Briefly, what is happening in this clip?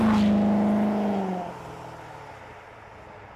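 2016 Chevrolet Corvette Stingray's 6.2-liter V8 with performance exhaust, accelerating hard past from the roadside.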